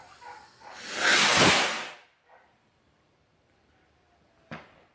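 Firework launching with a loud whooshing hiss that swells and fades over about a second, followed a few seconds later by a single sharp pop.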